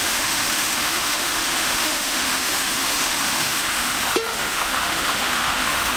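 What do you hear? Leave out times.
Battered strips deep-frying in a large wok of hot oil: a steady, dense sizzle.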